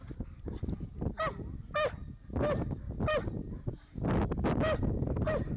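A muzzled dog barking at a decoy: short, honking barks coming about every half-second to second as it lunges on its leash. A longer rush of noise falls a little past halfway.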